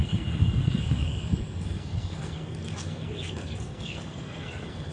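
Small birds chirping in short bursts over a steady low rumble, with a few light ticks.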